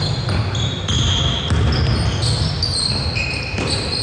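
A basketball bouncing on the court, with sharp bounces about a second in and again shortly after, and sneakers squeaking on the floor throughout.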